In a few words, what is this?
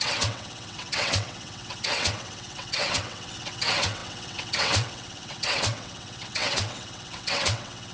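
pile driver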